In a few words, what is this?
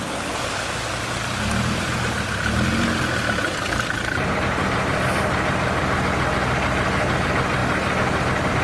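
off-road truck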